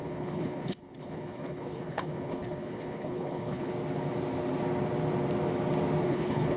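Scissor blades clicking against an aluminium soda can tab as it is squeezed and bent into a hook: a couple of sharp clicks, the loudest about two seconds in, over a steady electrical hum.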